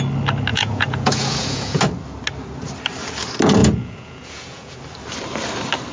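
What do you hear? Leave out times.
A wooden cabinet door being handled: scattered clicks and light knocks.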